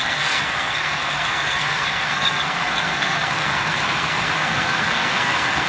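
HO-scale model freight cars rolling past on the track: a steady rolling rattle of the cars' wheels on the rails, with a few faint light ticks.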